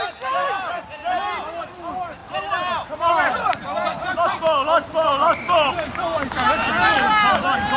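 Several men's voices shouting over one another in short, overlapping calls and yells.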